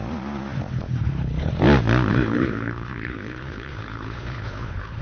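A dirt bike engine revs up and down as the bike passes close by about one and a half seconds in, where it is loudest. It keeps revving as it rides away along the trail.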